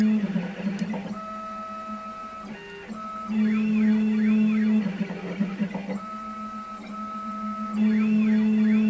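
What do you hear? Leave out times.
Stepper motors of a desktop CNC router driving its axes through a dry run of the toolpath, with no end mill cutting.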